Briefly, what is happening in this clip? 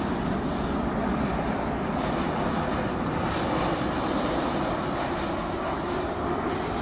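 Airliner's engines passing low overhead.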